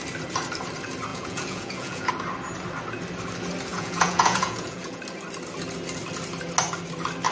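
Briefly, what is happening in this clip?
Metal hand whisk beating egg and sugar in a glass bowl: continuous whisking with sharp clinks of the whisk against the bowl.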